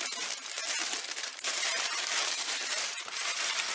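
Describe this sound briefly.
Clear plastic bag crinkling and rustling as hands open it and handle the small plastic packets of diamond-painting rhinestones inside. It starts faintly.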